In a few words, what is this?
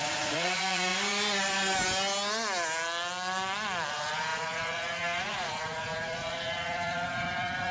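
motorcycle engine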